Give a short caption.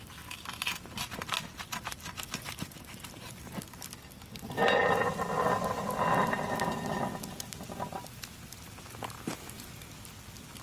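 Campfire crackling and popping.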